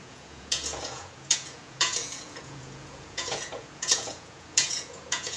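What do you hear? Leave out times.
A cooking utensil knocking and scraping against a stainless steel pan as sautéed vegetables are stirred, in a series of sharp clatters at uneven intervals.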